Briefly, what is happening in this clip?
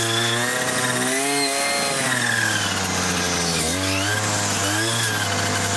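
Petrol string trimmer fitted with a circular saw blade, its engine rising and falling in pitch as the spinning blade chops through a watermelon.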